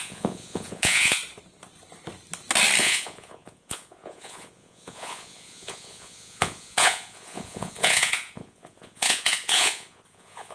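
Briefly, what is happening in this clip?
Packing tape being pulled off a handheld tape dispenser gun and pressed onto a cardboard box.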